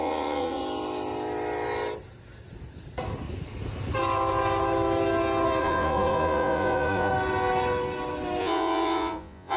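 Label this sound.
train horn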